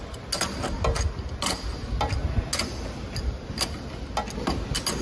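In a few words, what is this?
wrench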